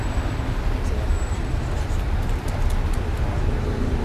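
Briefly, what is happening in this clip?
Steady low rumble of city street traffic, with faint voices of people standing close by.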